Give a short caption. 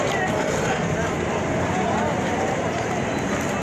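Steady city street noise of passing traffic, with faint voices of passersby.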